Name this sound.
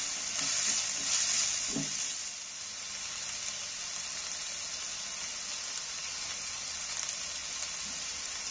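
frying food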